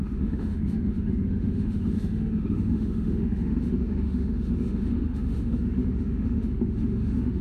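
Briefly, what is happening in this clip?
ATV engine running steadily, a continuous low drone with no big revs.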